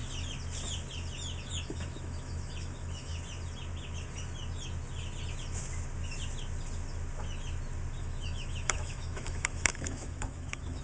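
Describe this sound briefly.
Many chicks peeping at once: a dense, continuous run of short, high, falling peeps. Under them is a low steady hum, with a few knocks.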